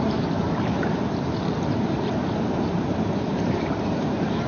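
Steady low rushing of river water moving, with a few faint high ticks scattered through it.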